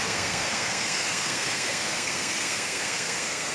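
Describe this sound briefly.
Waterfall pouring down a rock face: a steady rush of falling water that swells and fades a little in level.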